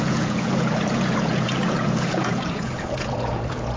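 Seawater washing and trickling among jetty rocks, over a steady low hum, with a couple of sharp clicks near the middle.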